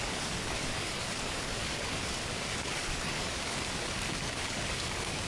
neoscenes: Blue Mountains in the rain